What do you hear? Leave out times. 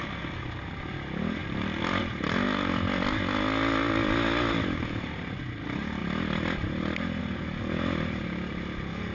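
KTM 525 quad's single-cylinder four-stroke engine revving up and falling back again and again as the rider accelerates and shifts. The chassis clatters and knocks over the bumpy dirt trail.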